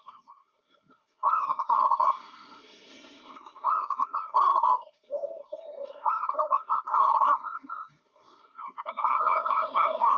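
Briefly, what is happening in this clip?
Zebra doves (perkutut) cooing: repeated short phrases of quick, rolling coo notes.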